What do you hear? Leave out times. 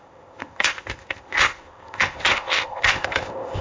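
Früwirth M1872 carbine firing 11.15x36R.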